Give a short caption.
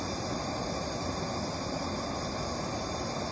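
Gas blowtorch flame firing into a small homemade forge cup: a steady, unbroken roaring hiss.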